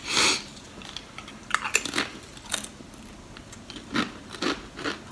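A person biting into a wavy Pringles potato crisp, with one sharp crunch just under half a second in, then chewing it with a run of short, irregular crunches.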